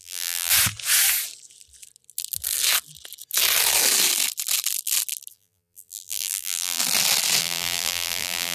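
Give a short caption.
Hook-and-loop (Velcro) strips being ripped apart close to the microphone: a fast run of short crunchy crackles.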